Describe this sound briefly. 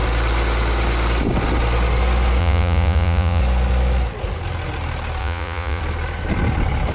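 A large swamp buggy's engine running as the buggy drives over marshy ground, a steady low note that steps up or down a few times.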